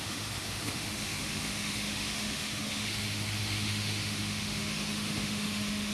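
A steady low machine hum, its tone shifting slightly about two and a half seconds in, over a faint hiss.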